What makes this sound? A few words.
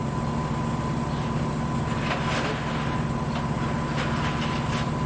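crane engine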